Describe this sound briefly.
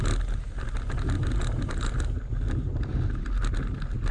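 Mountain bike riding fast down a dirt singletrack: wind buffeting the microphone, with tyre rumble and frequent short rattles and knocks as the bike goes over roots and rocks.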